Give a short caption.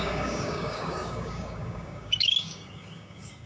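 Scaly-breasted bulbul (cucak bersisik) calling.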